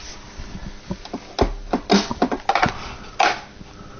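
Computer keyboard keys and mouse buttons clicking irregularly at a desk, with two louder clacks about two and three and a half seconds in.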